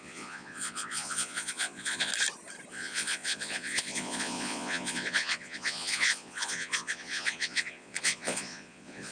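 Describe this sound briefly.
Thin plastic bottles crinkling, clicking and scraping against each other in irregular bursts as cut pieces are handled and pushed together.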